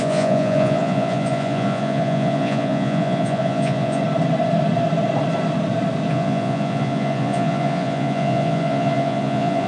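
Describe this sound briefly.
Stockholm metro C20 train running on the rails, heard from on board: a steady rumble of wheels and running gear under a traction-motor whine.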